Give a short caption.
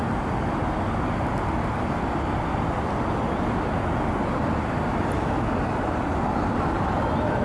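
Steady outdoor rumble of distant road traffic.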